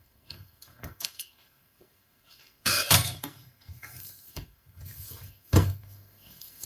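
Bread dough being cut with a metal cutter and handled by hand on a countertop: a few soft knocks and thumps, the loudest about two and a half seconds in and again about five and a half seconds in.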